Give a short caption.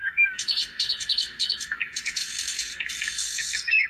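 Songbirds chirping and singing: many short, quick high calls and sweeping notes with a few rapid trills.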